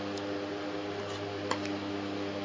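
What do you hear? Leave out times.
A steady electrical hum over a hiss.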